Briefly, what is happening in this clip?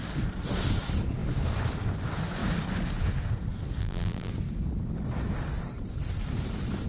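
Wind rushing over the microphone of a camera moving fast down a ski slope.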